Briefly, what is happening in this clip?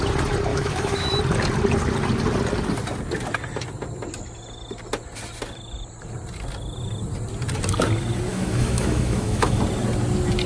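Small aluminium boat under way on a bow-mounted electric trolling motor: a steady low rumble of motor, water and wind.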